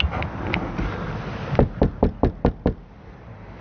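Six quick knocks on a motorhome's window, rapped in about a second, some two seconds in, to get the attention of someone inside.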